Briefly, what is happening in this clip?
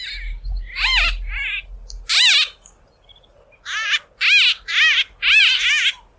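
A small flock of white-fronted bee-eaters calling: short, very nasal calls that sound almost like a squeaky toy, repeated irregularly throughout, often in quick runs of two to four.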